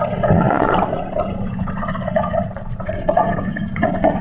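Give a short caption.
Curd being churned in a glass jar with a wooden hand churner spun back and forth between the palms, to separate butter from buttermilk: continuous liquid sloshing and churning, with a few sharper knocks.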